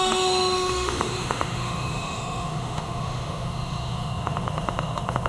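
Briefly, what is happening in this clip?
RC Icon A5 model seaplane's electric motor and propeller whining steadily in flight, the pitch wavering slowly with throttle.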